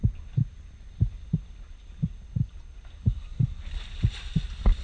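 Boat engine idling: a steady low hum with a slow, regular thump about three times a second. About three and a half seconds in, a splash as a scuba diver back-rolls off the side into the water, with a sharp knock near the end.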